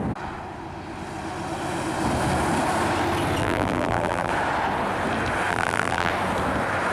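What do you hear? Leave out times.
Cars driving past over a road crossing.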